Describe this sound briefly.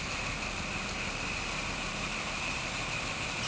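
XPT diesel-electric power cars running as the train moves along the platform.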